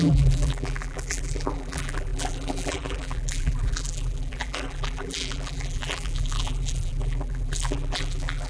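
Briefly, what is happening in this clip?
Close-miked eating of a barbecue-sauced, sesame-topped chicken wing.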